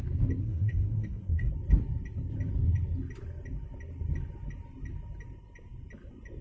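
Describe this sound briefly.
Car cabin noise while driving: steady engine and road rumble with a few knocks.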